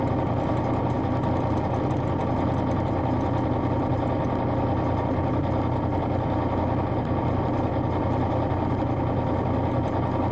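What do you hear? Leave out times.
Detroit Diesel Series 60 diesel engine of an MCI D4000 coach idling, heard from the rear seats inside the bus.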